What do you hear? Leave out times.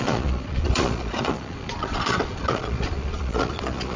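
Coins fed into a Bandai gashapon capsule-toy vending machine and its dial cranked.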